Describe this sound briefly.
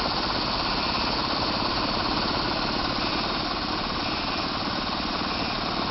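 Homemade corona electrostatic motor running unloaded, with a steady hissing whir from its high-voltage corona discharge and spinning rotor.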